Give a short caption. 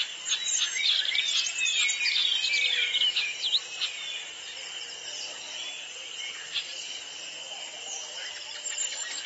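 Birdsong from several birds: bursts of quick chirps and trills over a steady high-pitched background hum.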